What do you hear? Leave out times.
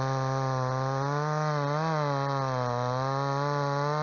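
MTX 4540 45 cc two-stroke chainsaw with a full-chisel chain cutting through birch logs under load, the engine speed wavering as it bites.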